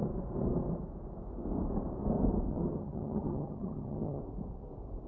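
Low rolling rumble, like thunder, that swells a few times and slowly fades away.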